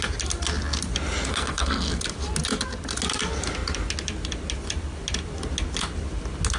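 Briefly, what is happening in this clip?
Hard plastic pieces of a 3D crystal puzzle clicking and scraping against each other as they are pushed into place, in irregular runs of small sharp clicks.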